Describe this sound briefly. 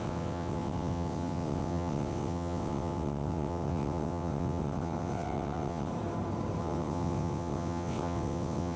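KiHa 52 diesel railcar heard from on board as it pulls away.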